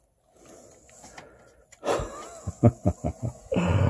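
A man laughing under his breath, starting about halfway through, in short pulses about five a second that build into open laughter.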